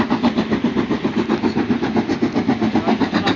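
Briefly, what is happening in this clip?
Steam locomotive pulling a passenger train, chuffing in a fast, even rhythm over the rumble of the coaches on the rails.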